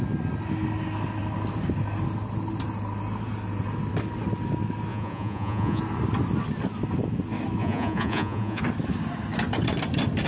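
Diesel engine of a JCB 3DX backhoe loader running under load as it digs, with a steady low hum through the first half. Scattered knocks, then a run of knocks and rattles near the end as the bucket scrapes and scoops soil.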